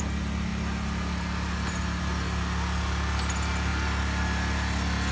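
Steady low engine drone of a small ride-on amusement train as its cars roll past, running evenly with no change in pitch.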